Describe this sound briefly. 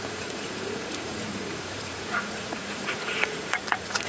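Metal gate chain clinking and rattling in sharp, irregular clinks as a Boer wether goat mouths and chews on it.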